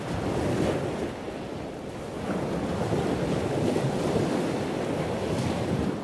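Sea waves washing onto a beach: a steady rush of surf that swells twice, then fades out near the end.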